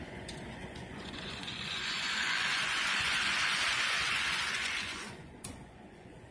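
Model train cars rolling along sectional track, with a rattling, whirring wheel noise that swells as they pass close by and dies away quickly a little after four and a half seconds in. Two sharp clicks follow.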